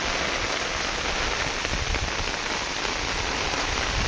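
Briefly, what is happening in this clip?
Heavy rain falling steadily: a continuous hiss of the downpour, dotted with the ticks of individual drops striking close by.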